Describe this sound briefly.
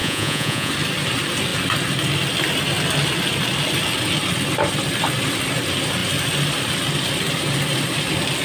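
Beef and bell peppers sizzling in a nonstick frying pan over a steady low hum.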